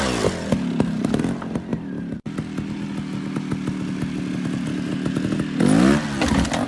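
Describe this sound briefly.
Beta Evo trials motorcycle engine revved in quick blips, settling to a steadier run.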